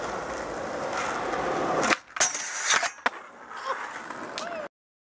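Skateboard wheels rolling on pavement, growing louder as the board approaches, then a sharp pop, a short scraping grind on the pipe rail and a couple of hard clacks of the board. The sound cuts off abruptly near the end.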